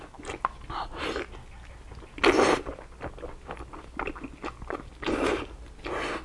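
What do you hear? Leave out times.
A person biting and chewing braised pig trotter close to the microphone: a steady run of small mouth clicks, with a few louder bites spread through.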